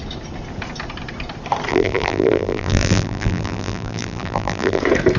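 Zojirushi EC-YTC100 drip coffee maker brewing: a faint crackling gurgle as coffee drips down into its stainless thermal carafe, in two stretches, with one short sharp pop about two and a half seconds in.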